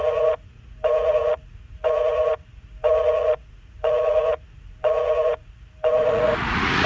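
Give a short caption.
Telephone tones in a track intro.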